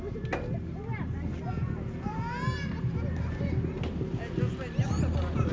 Jardin des Plantes Joséphine Baker, Rue des Dauphins, Grenoble, France - Jeux d'enfants
Dans le Jardin des Plantes au cours de Paysages Composés organisé par Apnées .